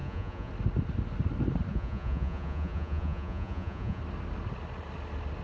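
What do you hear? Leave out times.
Scania R420 truck's diesel engine running steadily while its knuckle-boom crane is worked out to full reach.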